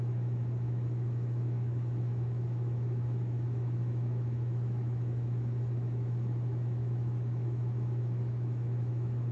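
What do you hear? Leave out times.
Steady low electrical hum with an even hiss over it, unchanging throughout, from a running household appliance.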